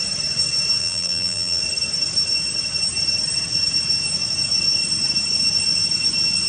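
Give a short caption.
Steady high-pitched whine holding two constant pitches over a low rumble, unchanging.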